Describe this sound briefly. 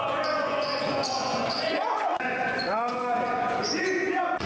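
Sounds of a basketball game in play.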